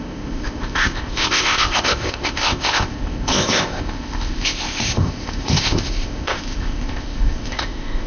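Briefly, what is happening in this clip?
Plastic container of malt powder being opened and handled.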